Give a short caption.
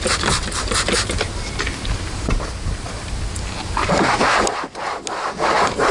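Hand scrubbing or wiping on a truck's interior trim, rubbed back and forth in several spells of quick, even strokes with short pauses between them.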